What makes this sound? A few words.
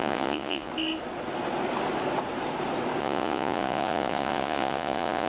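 truck engine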